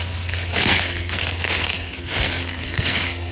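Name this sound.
footsteps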